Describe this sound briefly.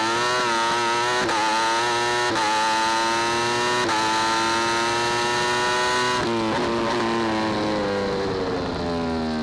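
Yamaha R1 superbike's inline-four engine at full race pace, heard onboard.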